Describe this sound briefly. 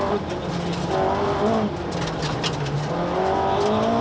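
The Cosworth BDA twin-cam four-cylinder engine of a Ford Escort RS 2000 rally car, hard on the throttle on a gravel stage, heard from inside the cabin. The revs keep rising and falling with lifts and gear changes, over steady tyre and gravel noise.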